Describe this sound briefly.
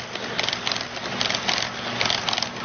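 Model passenger train rolling past close by: a steady running noise with a low motor hum.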